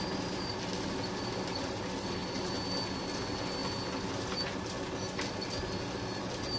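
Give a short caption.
Lesu PC360 RC hydraulic excavator working, its hydraulic pump running with a steady hum. A thin high whine comes and goes as the machine moves.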